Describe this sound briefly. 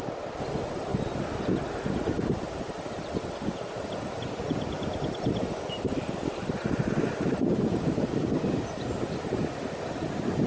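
Freight train tank cars rolling past at a distance: a steady low rumble with irregular knocks from the wheels on the track.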